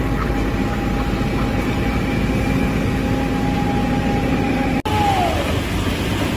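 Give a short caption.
Heavy diesel truck engines labouring up a steep climb.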